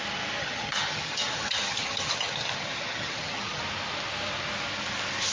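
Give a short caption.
A small ball hitting a tile floor and bouncing, the bounces coming quicker and quieter until it settles.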